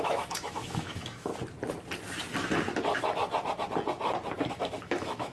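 Wax crayons scribbling back and forth on paper over a wooden tabletop: a rapid rubbing scratch of quick strokes, several a second, loudest near the middle.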